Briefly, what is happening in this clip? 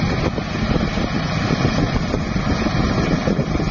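Maxxi Bimo NDR 102L rice combine harvester running as it cuts standing rice, its engine and threshing machinery getting louder as it comes closer. Wind buffets the microphone.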